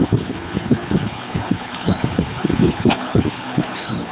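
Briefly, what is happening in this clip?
V-Guard Enviro WF brushless DC wall fan running, its airflow buffeting the microphone in an uneven low rumble.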